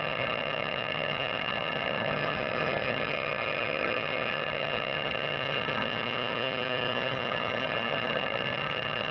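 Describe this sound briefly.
Triumph Tiger 800's three-cylinder engine running steadily under way, mixed with heavy wind and road noise at a camera mounted low beside the front wheel.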